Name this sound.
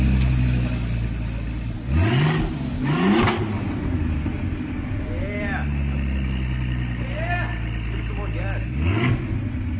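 car engine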